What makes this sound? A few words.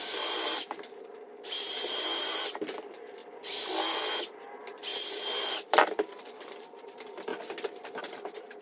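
impact driver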